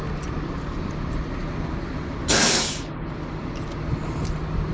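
A tow truck's engine idling with a steady low hum. About halfway through comes a short, sharp hiss of released air, as from an air brake.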